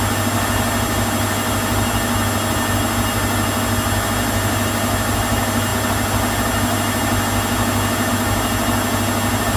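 Schulthess Spirit 6155 washing machine running with its drum at rest and some water in it: a steady low hum over an even hiss, with no tumbling or sloshing heard.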